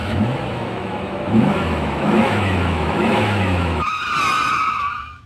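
Motor vehicle engine accelerating, its pitch rising in several steps as if working up through the gears. About four seconds in, a higher, steadier sound takes over for a second and a half, then everything cuts off abruptly.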